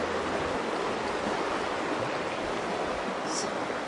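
Creek water rushing steadily over rocks, with a brief high hiss about three and a half seconds in.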